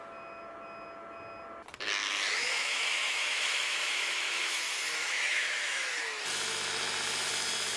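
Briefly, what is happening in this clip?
Power grinding of metal in three edited takes. First a machine motor hums steadily.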